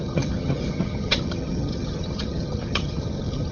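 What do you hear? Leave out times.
Close eating sounds of a person eating rice and squirrel curry by hand: scattered soft clicks and smacks of chewing, with an occasional clink of a spoon against a bowl.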